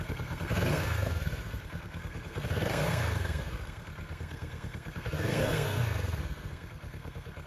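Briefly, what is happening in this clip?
Kawasaki Z650RS's 649 cc parallel-twin engine idling steadily.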